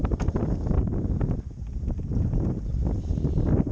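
Heavy wind buffeting the camera microphone: a loud, rough low rumble that starts suddenly, with scattered small knocks and crackles through it.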